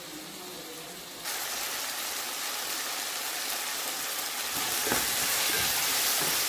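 Onions, tomatoes, garlic and green chillies sizzling as they sauté in a stainless steel pot for a curry base, with a spoon stirring and knocking a few times past the middle. About one and a half seconds in, a fainter hiss of oil heating in a pan gives way to the louder sizzle.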